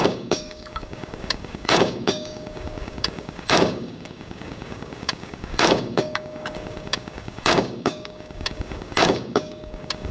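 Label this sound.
rifle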